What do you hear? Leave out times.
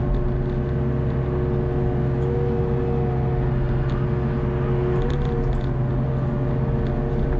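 Hitachi ZX48U mini excavator's engine running steadily under load with the even whine of its hydraulics, which dips briefly a few times as the arm digs and dumps mud, heard from the operator's seat.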